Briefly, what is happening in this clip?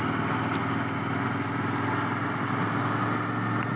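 Royal Enfield Continental GT 650's 648 cc parallel-twin engine running under way. Its pitch climbs through a gear.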